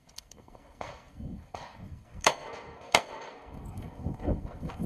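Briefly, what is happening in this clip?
Semi-automatic pistol fired close up in two pairs.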